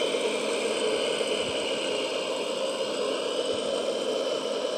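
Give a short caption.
Electric gear motors and drivetrain of a large steel RC model Volvo A45G dump truck whirring steadily. A high whine drifts up and down in pitch as the speed changes.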